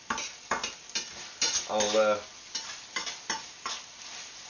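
Chopped bacon, steak and chicken sizzling in oil in a frying pan on a high heat, with a utensil stirring and scraping through the meat in a series of quick strokes.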